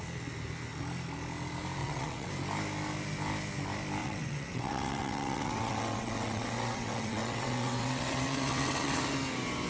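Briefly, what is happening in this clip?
ATV engine running as the quad is ridden along a dirt trail.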